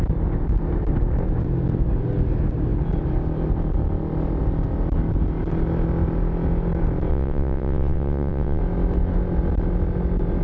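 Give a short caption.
Motorcycle engine running steadily at road speed, with heavy low wind and road rumble on the bike-mounted microphone.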